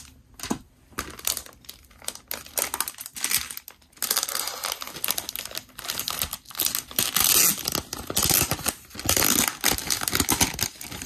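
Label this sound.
plastic wrap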